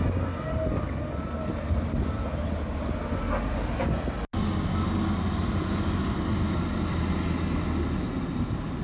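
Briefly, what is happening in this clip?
Heavy diesel earthmoving machinery working: a deep, steady engine rumble with scattered metallic clanks and squeals.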